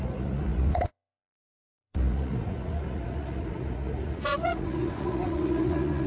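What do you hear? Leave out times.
City bus running, heard from inside the cabin: a steady rumble with a tone that slowly rises as the bus gathers speed.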